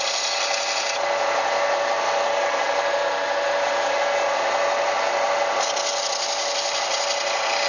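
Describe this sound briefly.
Vertical belt sander running steadily, with a rasping hiss that comes and goes several times as the cut edges of small fibreglass circuit boards are pressed against the moving belt to smooth them.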